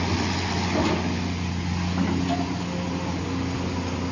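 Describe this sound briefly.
Hydraulic excavator's diesel engine running steadily while its bucket tears apart a beaver dam, sticks cracking and splintering, with water rushing through the breach.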